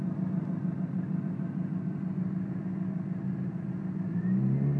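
2007 Suzuki GSX-R750's inline-four engine running steadily at idle, its speed picking up near the end as it begins to be revved.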